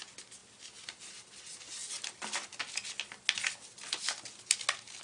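A sheet of paper being folded and creased by hand, crinkling and rustling, with short sharp scrapes as the folds are pressed flat; busier and louder in the second half.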